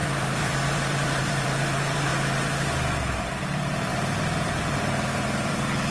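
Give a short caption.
Kohler SV710 engine on a riding mower starting on carb cleaner sprayed into the intake and running smoothly at high throttle.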